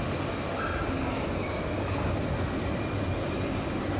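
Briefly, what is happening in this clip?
Tram on street rails.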